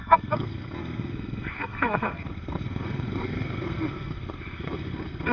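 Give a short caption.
Dirt bike and ATV engines idling close by and revving.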